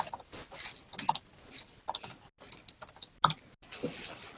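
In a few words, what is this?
calculator keys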